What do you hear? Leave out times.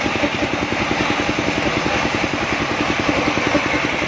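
Stationary engine running steadily, driving a trailer-mounted circular sawmill whose blade rips a coconut-palm trunk lengthwise into a beam.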